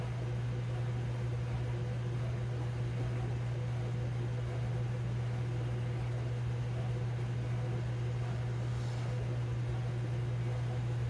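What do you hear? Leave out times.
Ninja Foodi multicooker running its fan while it preheats: a steady low hum with a light rush of air.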